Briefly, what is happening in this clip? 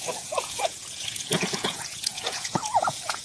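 Pekin ducks and domestic geese dabbling with their bills in shallow water at the pond's edge: many short, irregular wet splashes and bill clicks, with a few soft calls among them.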